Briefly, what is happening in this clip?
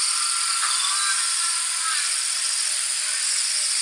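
Crickets and other insects chirring steadily, faint.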